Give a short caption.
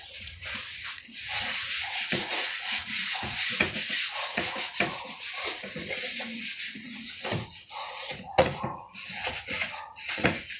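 A white wipe rubbed back and forth over the black top of a folding laptop table, cleaning it: a scratchy hiss in repeated strokes.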